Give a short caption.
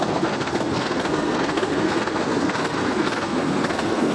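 15-inch-gauge steam locomotive hauling a train of coaches past at close range, with its exhaust and the wheels on the rails.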